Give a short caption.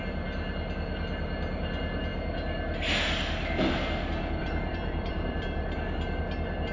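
Diesel freight train passing close by: a steady rumble of the locomotive and rolling cars.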